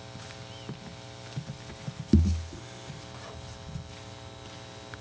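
Low, steady electrical hum on the audio feed with a few faint clicks, and a single dull low thump about two seconds in.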